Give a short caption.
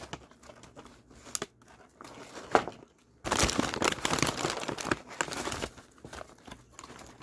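Takeout food packaging being handled, crinkling and rustling.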